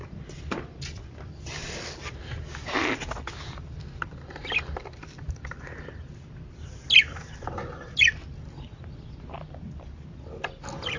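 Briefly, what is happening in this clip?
Caged budgerigars calling: scattered short chirps and a few harsh, noisy squawks.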